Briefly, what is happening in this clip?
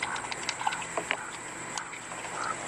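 Domestic ducks dabbling and splashing with their bills in a shallow pool of water as they hunt live menhaden, with many short wet clicks and soft, repeated low quacks.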